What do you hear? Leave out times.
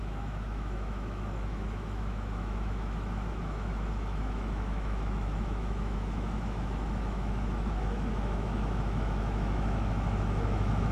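Class 43 HST power car diesel engines running with a steady low drone as the train draws slowly along the platform, growing steadily louder as the leading power car approaches.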